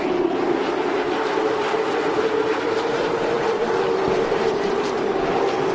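V8 engines of NASCAR late model stock cars running at racing speed around the track, a steady loud drone that holds nearly one pitch.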